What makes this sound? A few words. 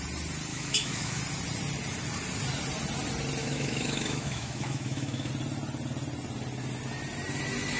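vehicle engine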